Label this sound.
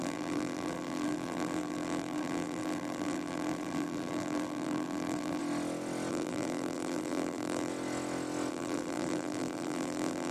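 boat engine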